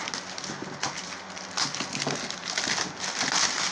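Handling noise of a textured plastic lunchbox being gripped and turned: irregular rustling and small clicks, with louder rustles a little under two seconds in and again about three and a half seconds in.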